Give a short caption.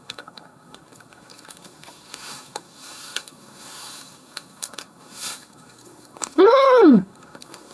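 Plastic wrapper of a popping-candy packet crinkling and tearing as it is opened and tipped up.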